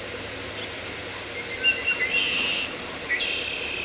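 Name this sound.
bird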